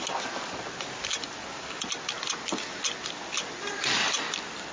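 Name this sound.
clicks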